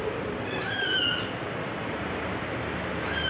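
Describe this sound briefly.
Kittens mewing in a wire cage.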